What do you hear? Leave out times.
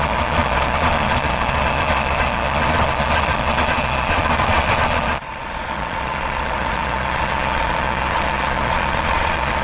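A New Holland Versatile 9684 four-wheel-drive tractor's diesel engine running steadily.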